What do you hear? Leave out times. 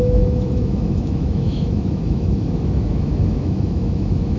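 Jet airliner cabin noise on descent, heard from a window seat over the wing: a steady low rumble of engines and airflow.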